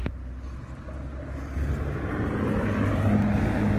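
A car running nearby, its engine and tyres growing louder over the second half, over a low steady outdoor rumble; one brief click about a quarter second in.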